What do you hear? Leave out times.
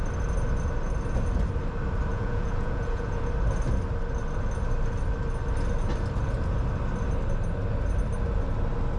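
Semi-truck engine and road noise heard from inside the cab of a Volvo VNL 760.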